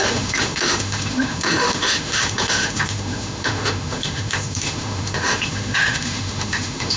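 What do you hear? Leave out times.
Malpua batter deep-frying in hot refined oil in a kadai, the oil sizzling.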